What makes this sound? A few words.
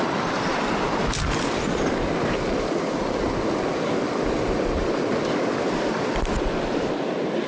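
river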